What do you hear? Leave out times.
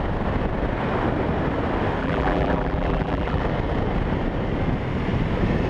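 Wind rushing over the camera microphone on a KTM 390 motorcycle, with its single-cylinder engine running under it at a steady cruise.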